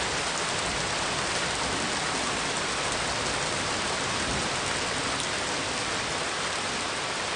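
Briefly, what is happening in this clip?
Steady heavy rain falling and pattering on hard surfaces.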